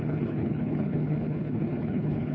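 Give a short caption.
Steady cabin noise inside a Boeing 737-800 as it taxis: its CFM56-7B jet engines running with a constant low hum over an even rushing noise.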